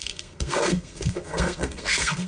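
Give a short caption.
Gloved hands handling trading card boxes and packs on a table: rubbing and rustling of cardboard and wrappers, with a series of short, soft knocks.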